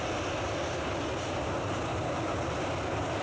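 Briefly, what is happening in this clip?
Jet airliner's engines running, a loud steady rush with a thin high whine over it.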